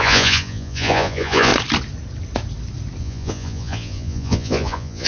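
A hoe chopping into and dragging wet mud, squelching and sloshing in a few strokes during the first two seconds, with sharper clicks near the end.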